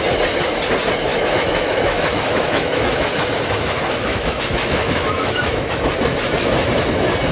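MBTA Commuter Rail bi-level passenger coaches passing close by: a steady rumble of steel wheels on the rails with a clickety-clack as the wheels cross the rail joints.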